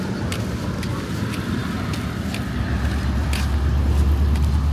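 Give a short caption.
Road traffic.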